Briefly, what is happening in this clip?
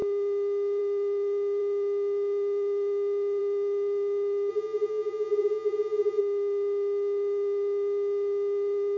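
Television station's 420 Hz test tone sounding with the color bars after sign-off: one steady, unbroken pure tone with faint overtones above it. It marks the station as off the air and serves as the audio reference level.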